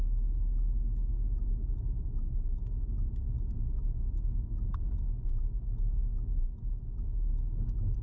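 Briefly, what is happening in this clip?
Steady low rumble of road and engine noise inside a moving car's cabin.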